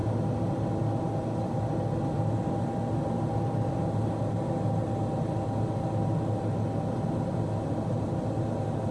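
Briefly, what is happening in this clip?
Cabin noise of a Boeing 777-200LR climbing after takeoff, heard at a window seat: the steady low rush of its General Electric GE90 turbofans and the airflow, with a fan whine that slowly drops in pitch.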